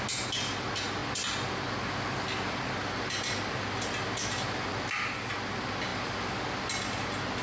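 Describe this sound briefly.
Hollow metal tubes of a laundry organizer frame knocking and clinking as they are handled and fitted together: scattered single knocks.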